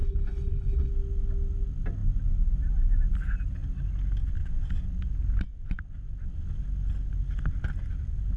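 Tour boat under way: a steady low rumble from the motor, with wind buffeting the microphone. A held tone stops about two seconds in, and two sharp clicks come a little past halfway.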